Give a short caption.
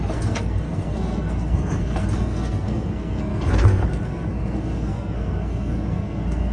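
Tractor's diesel engine running steadily, heard from inside the cab.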